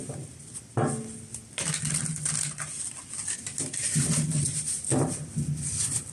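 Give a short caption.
A deck of tarot cards being shuffled by hand: irregular riffling and slapping of card against card, with sharp clicks and soft rustles, some louder knocks now and then.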